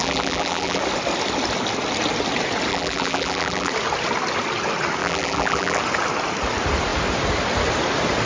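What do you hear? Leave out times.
Steady rush of water running over the rocks of a shallow river's rapids.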